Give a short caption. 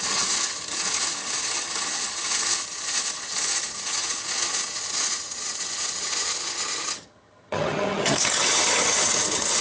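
MIG welding arc crackling and hissing as steel angle braces are welded onto a steel frame. It runs as three beads.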